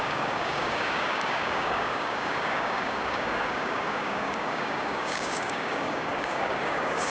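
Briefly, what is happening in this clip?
Steady hiss of distant city traffic.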